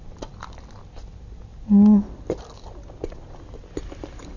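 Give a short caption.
A person chewing a mouthful of shawarma wrap close to the microphone, with many small wet mouth clicks and crunches.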